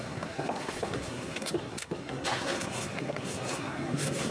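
A broad knife chopping and slicing fish on a heavy chopping block: scattered sharp knocks of the blade striking the block, with scrapes as it cuts along the fillet.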